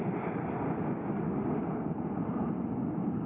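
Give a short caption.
Display jet aircraft flying past trailing smoke: loud, steady jet engine noise that swells slightly and never stops.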